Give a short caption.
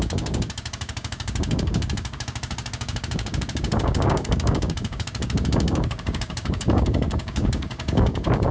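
Lister engine on a home-built motorbike running with a fast, even beat of firing strokes.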